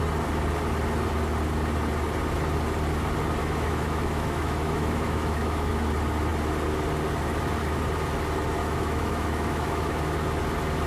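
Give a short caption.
Cessna 172's piston engine and propeller droning steadily, heard from inside the cabin in flight.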